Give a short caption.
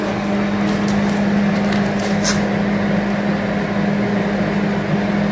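Steady mechanical hum holding one low tone over a faint haze, with a few light clicks.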